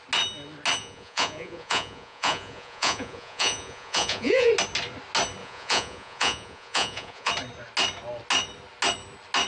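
Blacksmith's hand hammer striking red-hot steel held in tongs on an anvil, forging it at a steady pace of about two blows a second, each blow ringing briefly.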